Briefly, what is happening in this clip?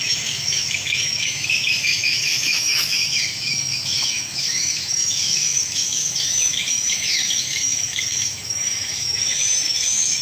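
Insect chorus in woodland.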